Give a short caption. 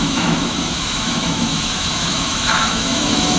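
Wind blowing steadily, a constant rushing noise with no distinct events.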